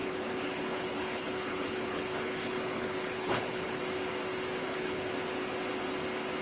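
DB class 425 electric multiple unit standing still, heard from the driver's cab: a steady hum of its onboard equipment with one constant tone, and a single sharp click about halfway through.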